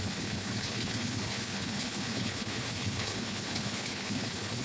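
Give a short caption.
Mayao fish pieces frying in a little cooking oil in a nonstick wok: a steady sizzle with small crackling pops.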